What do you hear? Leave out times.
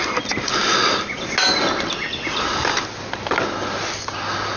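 Scattered light clicks and knocks, about half a dozen, over a faint outdoor background.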